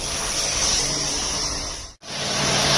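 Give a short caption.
The Vauxhall Cavalier GSi 4x4's 3.0 V6 engine running at steady revs under wind and road hiss while driving. Three stretches are cut together.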